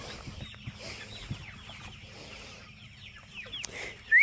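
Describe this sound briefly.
Free-ranging chickens clucking and calling.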